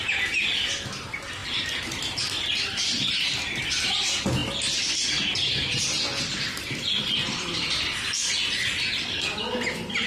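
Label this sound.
duckling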